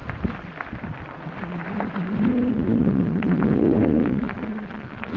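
Mountain bike rolling slowly along a rutted dirt track: scattered knocks and rattles from the bike and tyres over a low rumble that swells and fades around the middle.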